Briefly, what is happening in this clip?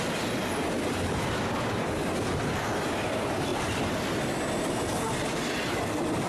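Double-stack intermodal freight cars rolling past at speed: steady wheel-on-rail noise with scattered knocks.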